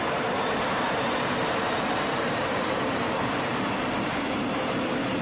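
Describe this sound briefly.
Deutsche Bahn class 111 electric locomotive hauling double-deck coaches past at close range. Wheels run steadily on the rails under a steady hum, and several faint whines slowly rise in pitch as the train gathers speed.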